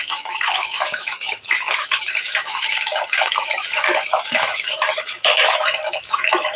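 Hot cooking oil in a wok sizzling and crackling densely as shredded tongkol fish fries in it, with a louder pop about five and a half seconds in.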